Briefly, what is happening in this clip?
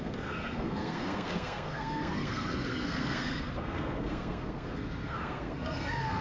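Motocross bike ridden around a dirt track, heard through an on-board action camera: its drive note rises and falls in pitch again and again as the rider accelerates and backs off, over a steady rush of wind and track noise.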